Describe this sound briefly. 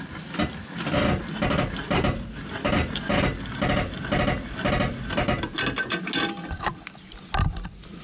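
A car being jacked up.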